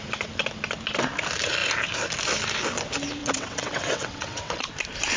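Cooked crab shells and legs being cracked, pulled apart by hand and chewed: a dense run of sharp cracks and crunches.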